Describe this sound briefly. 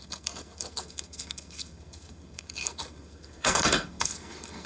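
Light rustles and small taps of cardstock pieces being handled and pressed on a craft table.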